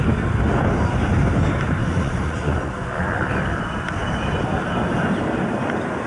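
Radio-controlled model airplane flying overhead, its motor sound swelling about half a second in and then easing off, over a low rumble of wind on the microphone.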